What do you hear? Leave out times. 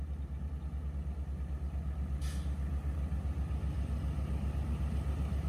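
Heavy diesel engine of a Dongfeng dump truck running steadily under load while the hydraulic hoist tips the loaded bed.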